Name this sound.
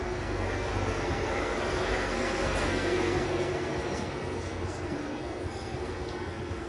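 vehicle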